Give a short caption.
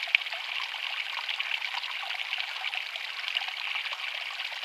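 A thin stream of water pouring off a rock bank and splashing steadily into a shallow creek pool, with the creek trickling over stones around it.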